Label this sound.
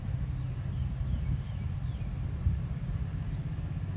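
crow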